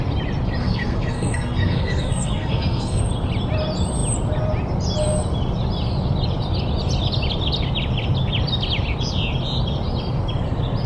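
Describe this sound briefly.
Outdoor chorus of birds and insects: a dense, steady mass of rapid high chirps.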